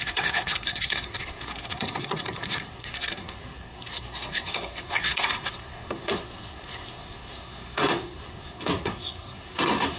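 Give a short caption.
Pick scraping caked crud off the metal body of a Norton Commando's horn: irregular scratches and short sharp scrapes, some louder than others.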